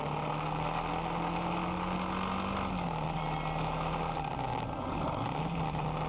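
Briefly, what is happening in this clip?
Motorcycle engine running under way, its pitch rising and falling as the throttle opens and closes.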